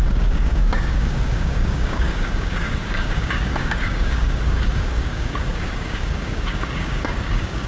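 Tennis rally: a string of sharp pops of racket strings hitting the ball every second or two, some faint from the far end of the court, the loudest about half a second in and again near the end, over a low rumble that fades.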